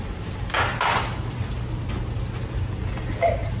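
Handling noise from a glass jar of chopped jalapeños, over a low steady hum: a sharp click about a second in, then a short faint rasp near the end as the metal lid is unscrewed.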